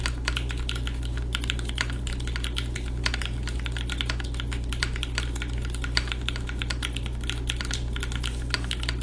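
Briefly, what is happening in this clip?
Continuous typing on a Think 6.5 v2 mechanical keyboard with an FR4 plate, lubed Gateron Ink linear switches, Durock screw-in stabilizers and GMK ABS keycaps. It makes a dense, steady stream of keystroke clacks.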